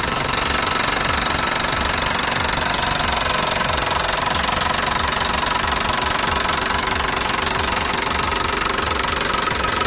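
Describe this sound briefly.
Electric impact wrench with a socket running on the nuts of a steel beam's bolts, a loud, fast, continuous rattling hammer.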